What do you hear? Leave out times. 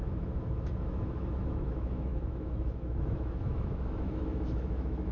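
Boat motor running steadily at idle, a loud, even low rumble.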